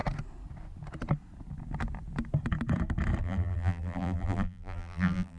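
Vehicle cabin while driving over rough ground: a steady low engine and road rumble with many short knocks and rattles as it bumps along.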